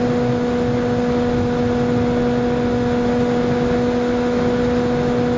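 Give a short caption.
Electric motor and propeller of a Falcon Evo FPV flying wing running at a steady pitch, heard through the onboard camera's microphone over a constant rush of wind.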